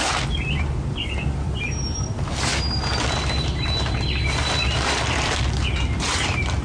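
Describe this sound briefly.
Intermittent brushing and rustling swishes from hand work along the edge of a windshield glass, with faint bird chirps and a steady low hum underneath.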